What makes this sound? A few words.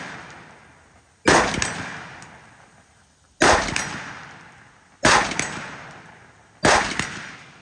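rifle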